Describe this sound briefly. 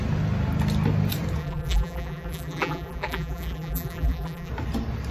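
Eating by hand: fingers mixing rice and curry on plastic plates, with chewing and mouth smacks, heard as irregular small clicks over a low steady hum.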